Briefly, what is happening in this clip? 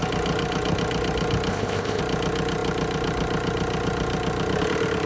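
2001 VW New Beetle TDI's four-cylinder turbodiesel running, its intake freshly cleaned and an oil catch can fitted.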